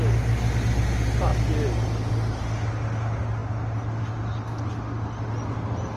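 Street traffic: a vehicle's engine and tyres close by, a steady low hum that fades out after about two seconds, leaving lighter road noise. Faint, indistinct voices in the background.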